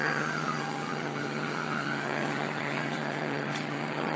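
Electric RC aerobatic plane's motor whining at a distance, its pitch sliding up and down over the first couple of seconds, over a steady background hiss, with a single sharp click near the end.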